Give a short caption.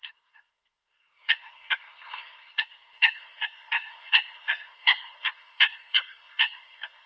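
Eurasian coots calling: runs of short, sharp, honking notes, broken by two brief pauses.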